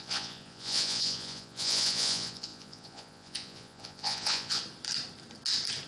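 Cooked blue crab being broken apart by hand: the shell crackles and crunches, with several sharp snaps in the second half as the top shell is pried off.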